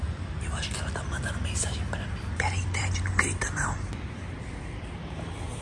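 A man whispering close to the microphone for a few seconds, with a steady low hum underneath.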